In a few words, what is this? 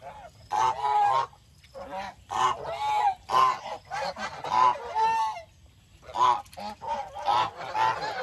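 goose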